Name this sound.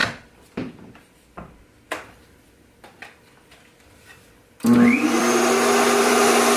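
vacuum cleaner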